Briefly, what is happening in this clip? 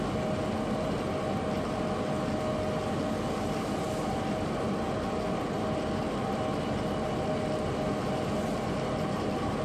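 Large lathe running steadily, turning a long steel bar while a trepanning tool cuts a deep bore through it under coolant, close to breaking through. A continuous machine noise with a few held tones.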